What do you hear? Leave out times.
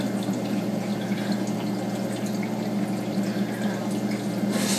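Home reef aquarium's water circulation: water trickling and dripping over a steady low pump hum.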